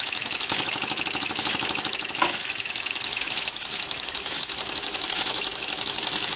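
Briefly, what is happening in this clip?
Small model heat engines running, a rapid mechanical clatter and ticking with a few louder clicks.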